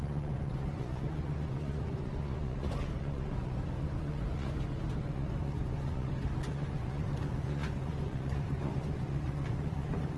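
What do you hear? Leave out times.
Machinery on a shirasu fishing boat running steadily.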